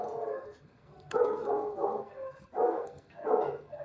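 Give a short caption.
Kennel dogs barking repeatedly.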